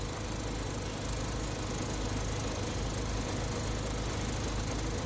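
A motor running steadily: a low hum under an even noise, growing slightly louder.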